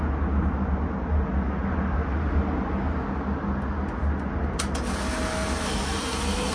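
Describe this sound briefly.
Polaroid OneStep 600 instant camera in use.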